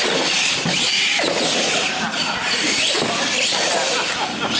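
R/C monster truck's motor and drivetrain whining as it drives on a dirt floor, the pitch rising several times with bursts of throttle.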